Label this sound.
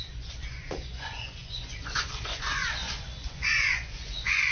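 crow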